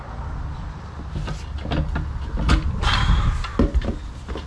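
A steel tyre iron levers a tractor tyre's bead over its steel rim. It gives several sharp clanks against the rim, and in the middle a stretch of rubber scraping with a brief squeak as the bead slides.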